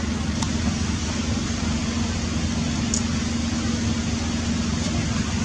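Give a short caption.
Steady mechanical drone with a constant low hum, like a running engine, with a few faint high ticks.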